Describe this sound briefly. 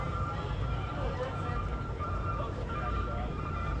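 Busy city street ambience: crowd chatter over a steady traffic rumble.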